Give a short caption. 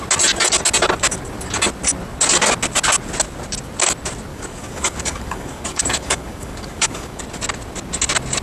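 Metal clinks, clanks and short rattles from handling hardware and a steel bracket against a steel cart frame.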